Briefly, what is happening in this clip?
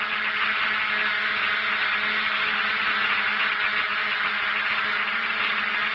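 DJI F550 hexacopter's six electric motors and propellers buzzing steadily as it hovers, heard up close from its onboard camera. Several tones hold steady, wavering a little in pitch as the motors adjust.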